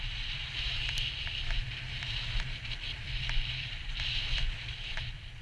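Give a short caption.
Wind rumbling on an action camera's microphone while riding downhill, over the hiss and scrape of edges sliding on groomed snow, the hiss swelling and fading with the turns.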